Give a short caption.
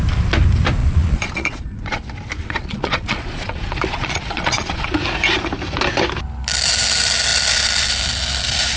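Clicks and knocks of camp cookware and a pouch being handled.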